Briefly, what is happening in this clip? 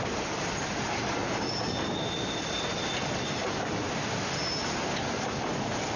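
Freight train cars, double-stack container well cars and flatcars, rolling past close by: a steady loud noise of steel wheels running on the rails.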